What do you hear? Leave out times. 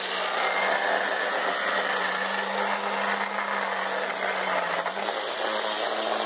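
Blender motor in a homemade PVC-tube sander running at speed: a loud, steady motor whine whose pitch sags and recovers a few times.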